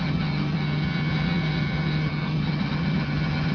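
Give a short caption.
Remote-control foam plane's motor and two-blade propeller running steadily at cruise, a constant buzzing tone over wind noise, heard close up from a camera mounted on the plane.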